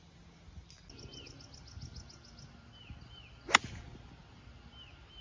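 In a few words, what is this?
golf club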